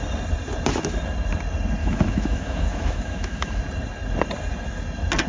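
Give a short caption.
High-pressure propane wok burner running under a wok, a steady rushing noise with a low rumble. A few sharp clicks are scattered through it.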